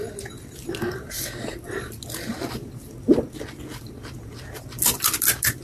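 Crisp fried pani puri shells crunching as they are bitten and chewed with a full mouth. Quiet wet chewing leads up to a quick run of loud crunches near the end.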